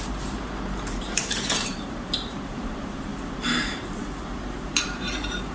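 A metal fork and spoon clinking and scraping against a ceramic bowl, in a handful of separate short knocks and scrapes.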